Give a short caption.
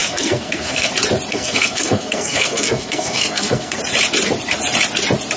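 Heidelberg GTO 52 sheet-fed offset printing press running, its feeder and gripper mechanism clattering evenly as paper sheets are fed through.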